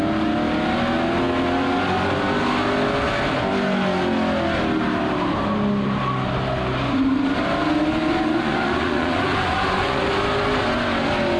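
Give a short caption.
Pro truck race engine heard from inside the cockpit under racing load, revving up through the gears along the straights and dropping off into the turns.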